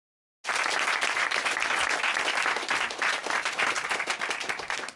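Audience applauding: many hands clapping at once, starting abruptly about half a second in and slowly dying away.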